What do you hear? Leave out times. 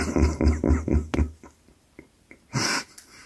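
A person's stifled, breathy laughter close to the microphone.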